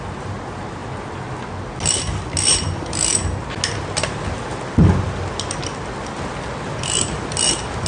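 Socket ratchet wrench tightening the side-cover bolts of a tractor hydraulic pump, clicking in short bursts of strokes from about one and a half seconds in, with a single loud knock about four and a half seconds in.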